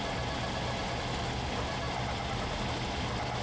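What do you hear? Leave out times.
CoreXY 3D printer (a Printrbot converted to a Hypercube) printing at high speed: its stepper motors buzz and whine as the print head darts about, over a steady low hum.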